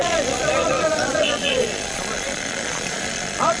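Several people talking for the first couple of seconds, over a vehicle engine running steadily that comes through more plainly once the voices drop.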